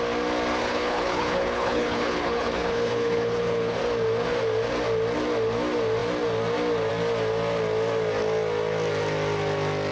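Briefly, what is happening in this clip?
Pulling truck's engine running hard under load as it drags the weight sled.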